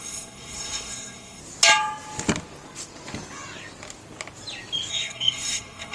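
Wooden charpoy (rope-woven cot) set down on its legs: one sharp knock with a short ringing tail about two seconds in, a smaller knock just after, then light knocks and rustles as the webbing is straightened.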